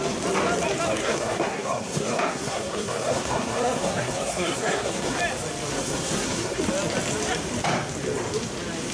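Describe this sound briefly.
Steady rain falling with a patter, under scattered voices of players and spectators calling out through the whole stretch.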